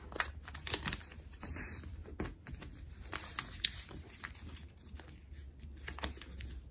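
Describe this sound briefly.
Thin kami origami paper rustling and crinkling as it is folded and creased by hand.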